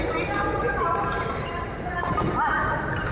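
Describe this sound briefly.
Badminton rally.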